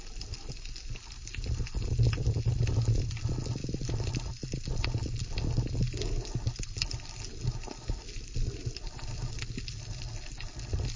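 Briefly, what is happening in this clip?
Underwater sound through a camera microphone in its housing: a muffled, steady low rumble of moving water with many faint scattered clicks.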